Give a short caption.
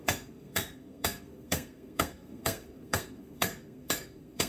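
Blacksmith's hand hammer striking red-hot steel on an anvil to straighten a tomahawk head.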